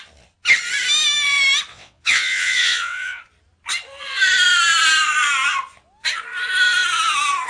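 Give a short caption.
A pet animal giving long, loud, high-pitched cries, about seven in a row with short breaks between them. The later cries slide down in pitch.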